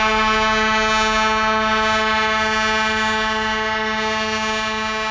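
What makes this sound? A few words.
ship horn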